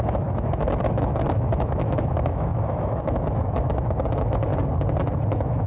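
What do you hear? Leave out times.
Aerial fireworks barrage: shells bursting in rapid succession, the booms and crackles running together into a continuous loud din.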